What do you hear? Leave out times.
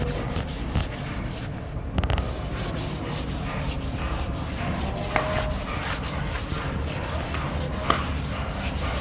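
Chalkboard eraser scrubbed back and forth across a chalkboard, wiping off chalk writing in a quick, steady run of rubbing strokes.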